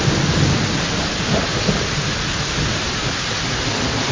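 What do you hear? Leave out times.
Heavy thunderstorm: steady rain with rolling thunder.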